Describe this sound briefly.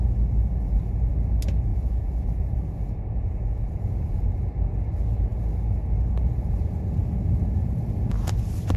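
Steady low rumble of a rear-wheel-drive Dodge car driving on a snow-covered road, heard from inside the cabin: engine and tyres on packed snow.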